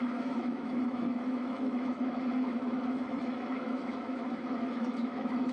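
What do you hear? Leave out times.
A motorboat's engine running steadily under way, a constant low drone.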